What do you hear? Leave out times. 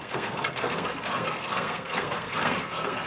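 Semi-trailer landing gear being cranked down by hand in high gear: the crank and leg gearbox make a continuous run of clicking gear noise as the legs lower toward the ground.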